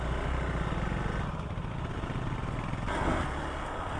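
Motorcycle engine running on the move, a fast, even firing beat, with a brief rush of noise about three seconds in.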